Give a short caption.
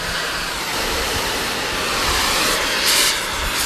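A hammer strikes steel clamped in a bench vise.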